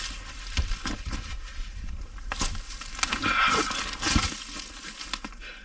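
Irregular crunching and rustling of a hiker's footsteps and movement on dry brush and rocky ground, with a low wind rumble on the microphone that drops away about four and a half seconds in.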